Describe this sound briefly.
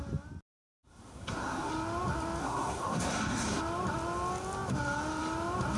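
Daewoo Matiz rear wiper gear motor running, the blade sweeping back and forth across the rear glass.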